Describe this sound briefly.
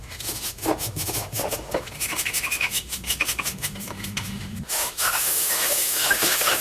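A brush scrubbing a greasy metal chainsaw housing in rapid, uneven strokes.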